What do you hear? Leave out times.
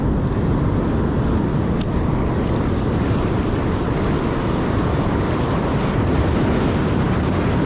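Ocean surf washing onto the beach in steady waves, with wind buffeting the microphone.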